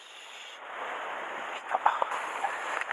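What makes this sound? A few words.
sea waves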